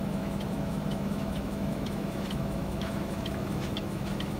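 French mantel clock ticking, a quick, even run of faint ticks.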